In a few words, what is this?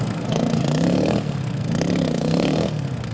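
quad bike engine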